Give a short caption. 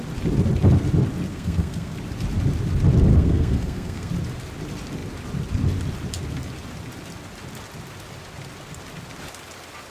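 Thunderstorm: steady rain throughout, with two long rolls of deep thunder.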